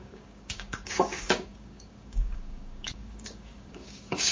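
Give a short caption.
Close-miked eating sounds of sucking, slurping and chewing on a piece of mutton bone meat, in irregular short bursts.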